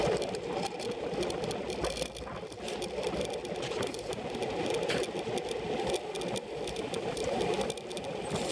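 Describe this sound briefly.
Ride noise from a cyclocross bike raced hard: wind rush with rattling knocks as it jolts over rough grass.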